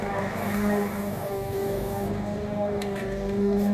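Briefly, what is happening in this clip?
A lawnmower engine running steadily in the background, a constant pitched drone, while an aerosol can of Plasti Dip hisses in repeated bursts with short pauses between them.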